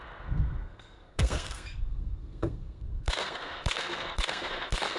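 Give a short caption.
Uzi 9mm short-barrelled rifle fired in single shots at small steel animal targets, each shot sharp with an echo trailing off.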